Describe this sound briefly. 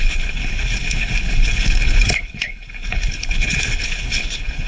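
Enduro mountain bike rolling fast down a rough dirt and gravel trail: tyre and ground noise with rattles and knocks from the bike over bumps, and low wind rumble on the camera microphone.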